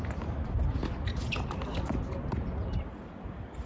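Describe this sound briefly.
Tennis rally on an outdoor hard court.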